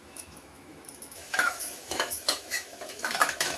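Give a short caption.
A steel ladle clinking and scraping against a metal cooking pot while masala is stirred. It comes in two spells of clatter with a quieter stretch between.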